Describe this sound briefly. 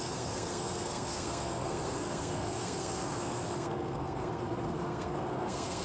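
Drill press spinning a drum sander, a loud steady whir with a hum, as a walnut butter-knife blank is pressed against the sanding sleeve.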